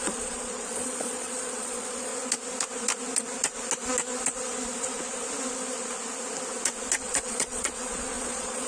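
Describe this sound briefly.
A honeybee colony buzzing steadily around an open hive.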